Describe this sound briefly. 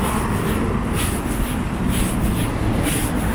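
Street traffic.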